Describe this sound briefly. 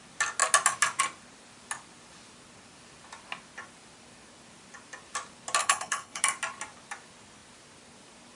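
LEGO plastic parts clicking as a hand-cranked model of a Leibniz stepped drum turns, its stepped teeth catching the small gear on the counting shaft.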